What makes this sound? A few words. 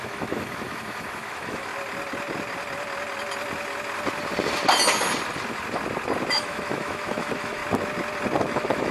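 tow truck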